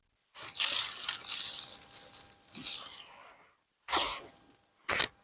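A handful of wood ash being scooped and scattered around garden plants: a dry rustling hiss that runs for about three seconds and fades. A brief scuff and a short knock follow near the end.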